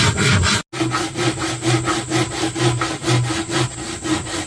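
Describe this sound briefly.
Hand tools at work on wood.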